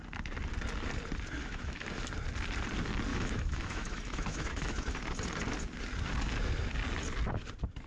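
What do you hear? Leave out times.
Mountain bike with 29-inch Maxxis Assegai Double Down tyres riding fast down a dirt trail: a continuous rush of tyre and trail noise with a heavy low rumble.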